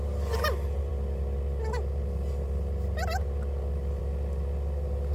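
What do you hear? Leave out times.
Car engine heard from inside the cabin, creeping along in slow traffic: a steady low drone at low revs.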